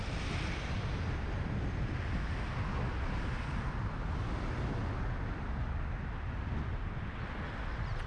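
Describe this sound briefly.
Wind rushing over the microphone and tyre and road noise from a car driving along a city street.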